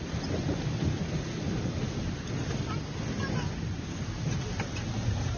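Off-road vehicle driving through a shallow river, water splashing and churning against its side, with a steady low rumble and wind buffeting the microphone, heard from inside the cabin.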